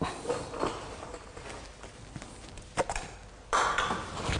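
Hand tools clinking and knocking on metal parts: a few separate light clicks, then a louder clatter near the end.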